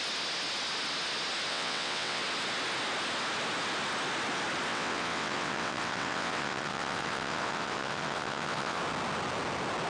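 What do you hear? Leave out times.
Audio from a camera mounted on a high-power rocket in flight.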